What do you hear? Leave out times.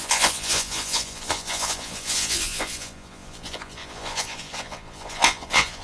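Donruss Optic trading-card box being opened by hand: wrapper and cardboard tearing and crinkling in irregular rustles.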